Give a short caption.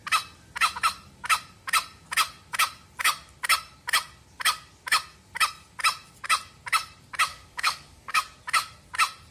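Male green junglefowl lure call.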